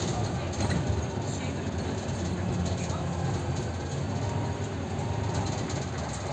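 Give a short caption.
Volvo B9TL double-decker bus under way, heard from inside the passenger cabin.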